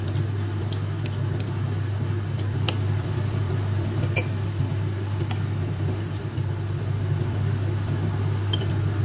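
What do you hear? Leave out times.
Metal spoons clinking and scraping against a ceramic bowl as a marinade is stirred.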